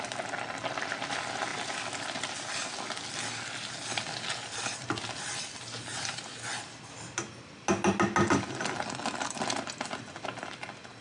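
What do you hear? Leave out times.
Pumpkin oatmeal porridge simmering and sizzling in a saucepan, a steady bubbling hiss.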